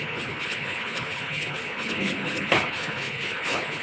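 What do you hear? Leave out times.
Stiff distressing brush scrubbing dark chalk wax into a painted MDF panel: a steady dry rubbing made of quick, repeated back-and-forth strokes.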